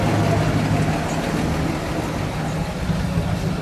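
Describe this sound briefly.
Old pickup truck's engine running with a steady low hum as the truck drives slowly past at close range.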